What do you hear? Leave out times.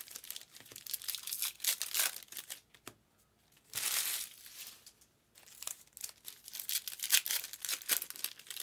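Baseball card packs being torn open and their wrappers crinkled, in repeated bursts of crinkling and ripping.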